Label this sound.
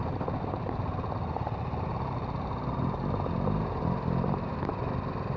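motorcycle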